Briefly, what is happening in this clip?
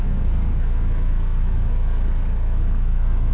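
A 4x4's engine idling steadily with the vehicle stopped.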